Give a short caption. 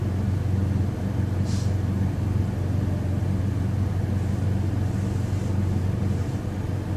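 Low, steady rumble of a Tri-Rail commuter train passing over the crossing, slowly fading as it moves away.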